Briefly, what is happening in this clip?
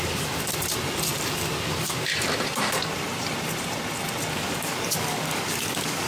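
Kitchen water noise, running and splashing, with a dense hiss through the first part.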